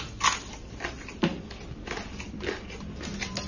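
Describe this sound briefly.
Close-miked chewing and crunching of food, a mukbang eater's irregular crunches and mouth clicks.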